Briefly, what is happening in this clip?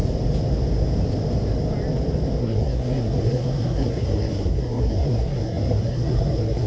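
Steady low rumble inside the cabin of a McDonnell Douglas MD-88 airliner descending on approach: airflow over the fuselage and the jet's rear-mounted Pratt & Whitney JT8D engines, with a faint high whine held above it.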